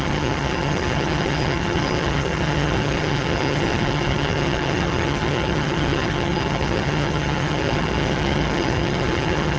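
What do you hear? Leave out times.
Fouga Magister's twin Turbomeca Marboré turbojets and rushing airflow heard inside the cockpit in flight: a steady, unchanging engine noise with a constant high whine.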